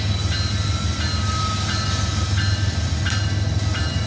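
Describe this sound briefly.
Diesel freight locomotives approaching and drawing alongside, their engine rumble growing steadily louder.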